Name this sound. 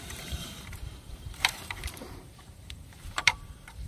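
knocks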